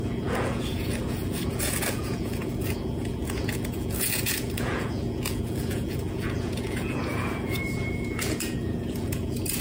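Sparse soft rustles and brief sharp clicks from hands fastening and smoothing a disposable diaper, over a low steady room hum.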